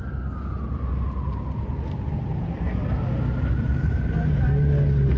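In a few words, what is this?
ambulance siren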